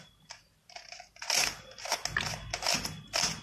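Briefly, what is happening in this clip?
Plastic 3x3x3 speed cube being turned by hand: a series of sharp clicks and snaps as the layers rotate, irregularly spaced.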